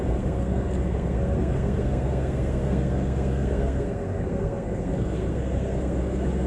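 Steady low rumble of a vehicle's engine and tyres on the road, heard from inside the moving vehicle.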